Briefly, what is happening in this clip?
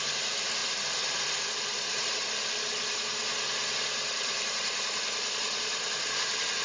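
Cuttronix CM-10S3 core drill, a 3.0 kW 230 V single-phase motor, running steadily under load as its 200 mm core bit cuts into a concrete block.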